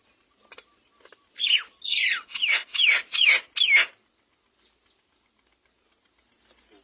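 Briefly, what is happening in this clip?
High-pitched calls at a great myna nest as the adult feeds its chicks.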